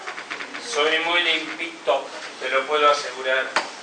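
Voices on stage speaking in short phrases that are quieter and less clear than the main dialogue, with a single sharp click near the end.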